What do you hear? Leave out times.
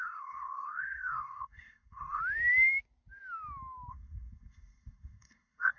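A person whistling a short wandering tune, the pitch gliding up and down in a few phrases.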